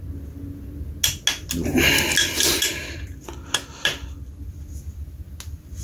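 Metal clinks and clicks of a torque wrench and socket being fitted onto the clutch cover bolts of a motorcycle engine. A quick rattling run of clicks comes about two seconds in, then a few single clicks, and after that it goes quiet.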